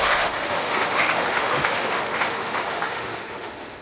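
Audience applauding, dying away steadily toward the end.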